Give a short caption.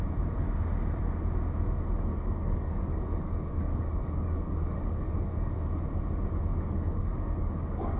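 Cummins ISC diesel engine of a 2002 Blue Bird CS transit bus running steadily, a low rumble heard from inside the passenger cabin.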